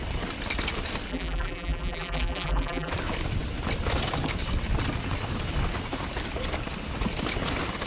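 Mountain bike descending a loose, dry dirt trail, heard from a camera on the rider: a steady rumble of tyre and wind noise with frequent rattles, clicks and knocks from the bike and stones under the tyres.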